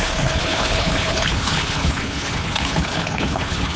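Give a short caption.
Bass boat on the water: a steady low rumble of wind and water with a faint steady hum, broken by a few light clicks.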